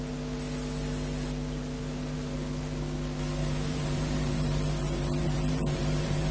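Low steady electrical mains hum with a faint hiss, in place of the ident's soundtrack, with a short click just after it starts and a few faint ticks near the end.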